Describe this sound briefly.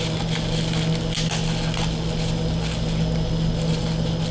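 Plastic bubble-wrap packaging crinkling and crackling in the hands as a small item is unwrapped, with a few sharp crackles.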